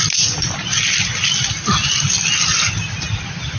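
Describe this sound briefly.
Light rustling and scattered small clicks of hands handling mushrooms on a banana leaf, over a low steady rumble.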